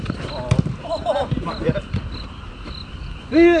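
A football kicked twice on an artificial-turf pitch: two sharp thuds about half a second apart, followed by players shouting.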